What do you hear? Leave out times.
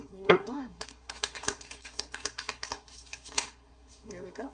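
A thick deck of round tea-leaf cards being shuffled by hand: quick runs of crisp, rapid card clicks in two spells.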